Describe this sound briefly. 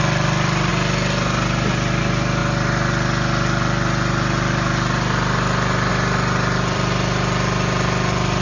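Engine-driven water pump running steadily at constant speed, feeding water to the sluice's spray bars.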